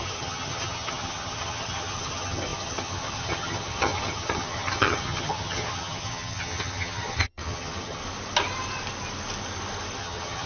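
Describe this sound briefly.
Vegetable broth bubbling at the boil in a nonstick pan.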